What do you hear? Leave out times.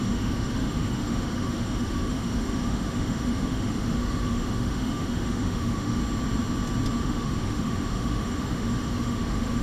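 Airliner cabin noise during descent: steady engine drone and rushing airflow, with a few thin, steady whining tones on top.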